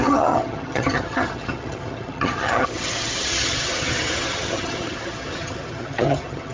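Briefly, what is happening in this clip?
A metal spatula scrapes and clacks against a kadai as spiced masala is stirred in hot oil, with a light sizzle.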